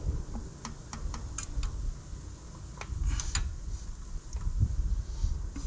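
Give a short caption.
Scattered light metallic clicks and taps from the valve rocker arms of the John Deere 1010 crawler's engine as they are handled by hand on the open cylinder head, over a low background rumble.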